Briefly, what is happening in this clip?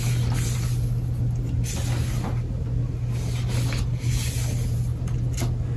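Paper pages of a small stapled zine being turned and rustled by hand, a few short soft rustles over a steady low hum.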